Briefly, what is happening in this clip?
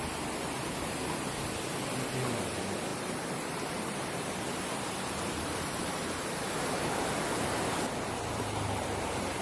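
Steady rush of running water from a shallow rocky river and a natural hot spring welling up into a stone pool on its bank.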